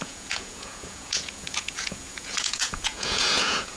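Clear plastic packaging crinkling and a few sharp clicks as small white plastic charger parts, an AC adapter and its three-pin plug, are handled, with a longer spell of crinkling near the end.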